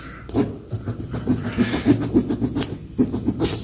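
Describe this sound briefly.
Steel spiral reamer from a tire plug kit being worked in and out of a puncture in an ITP off-road tire's tread, rubber scraping against the rasp in quick, uneven strokes. A few short hissy bursts come in between the strokes. The reaming opens the hole to size for the plug.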